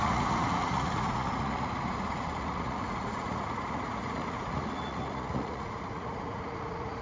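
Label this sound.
railcar engine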